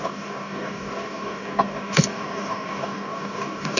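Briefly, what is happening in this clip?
A few sharp, isolated clicks of computer keys and mouse buttons.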